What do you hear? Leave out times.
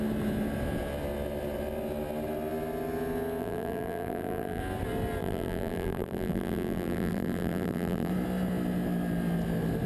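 Aprilia Tuono motorcycle engine heard from onboard at track speed over heavy wind rumble. Its pitch climbs under acceleration and falls off through the corners.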